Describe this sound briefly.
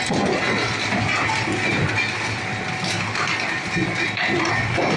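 A 20 HP electric plastic shredder running with a steady hum while its cutters crunch and crack pieces of polyethylene drum.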